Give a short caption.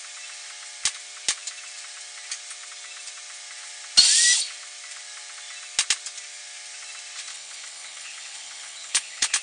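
Pneumatic pin nailer firing into wood strips on plywood: a dozen or so sharp single shots in small clusters.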